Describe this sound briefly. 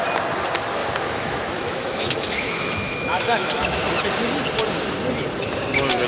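Fencers' footwork on a piste over a wooden sports-hall floor: repeated thuds, knocks and shoe squeaks.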